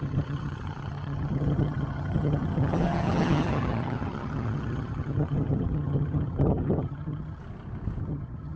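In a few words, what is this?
wind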